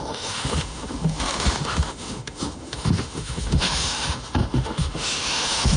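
Plastic wrapping crinkling and cardboard rubbing and scraping as a boxed foot massager is worked out of its shipping carton, with a few sharp knocks of the box being handled.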